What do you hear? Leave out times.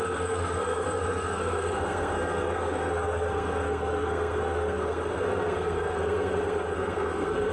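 DJI Phantom quadcopter's motors and propellers buzzing steadily in flight, as picked up by its onboard camera, over a strong low rumble.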